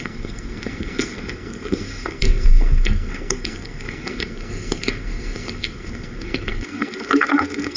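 Close-miked chewing of a mouthful of egg curry: wet smacking and small clicks of the mouth. A louder dull bump comes about two and a half seconds in, and a short burst of louder mouth noises near the end.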